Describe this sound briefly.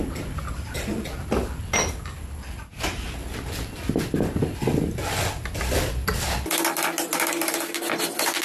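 Small metal parts clicking and knocking as a steel connecting rod is fitted by hand to a crankshaft assembly.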